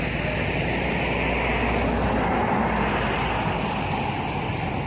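Road traffic noise: a steady low rumble that builds toward the middle and then fades, like a vehicle passing.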